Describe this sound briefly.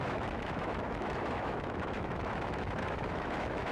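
Wind buffeting the microphone held out of a moving train carriage's window, a loud steady rush that covers the train's running noise.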